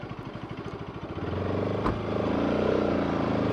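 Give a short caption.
Bajaj Pulsar RS200's single-cylinder engine heard from the rider's seat, revving up and easing off again and again while riding through town.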